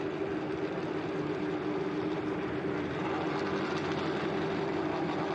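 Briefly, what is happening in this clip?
Two Pro Nitrous drag-racing motorcycles held at steady revs on the starting line.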